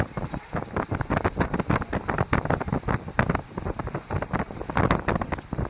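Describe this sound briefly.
Wind buffeting the microphone in rapid, choppy gusts, over the running noise of a moving passenger train.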